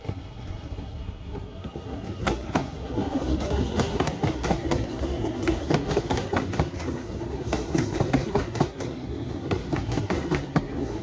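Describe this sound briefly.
Train running through on the track.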